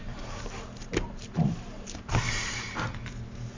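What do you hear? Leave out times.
Shrink-wrapped cardboard card boxes being handled and slid against one another: a few light knocks and scrapes.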